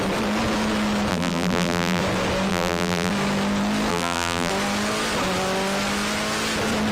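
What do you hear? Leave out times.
Rally car engine heard from inside the stripped, roll-caged cabin, running hard and loud. Its pitch climbs and drops again and again as the driver accelerates, shifts gear and lifts off for corners.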